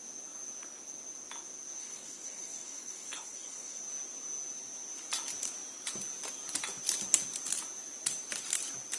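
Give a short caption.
A cat's paws and claws tapping and scratching on a wooden ledge as it swats at a bug.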